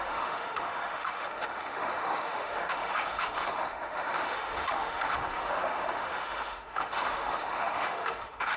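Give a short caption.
Fischer cross-country skis gliding and scraping along a groomed snow track: a steady rushing scrape with frequent sharp clicks and knocks.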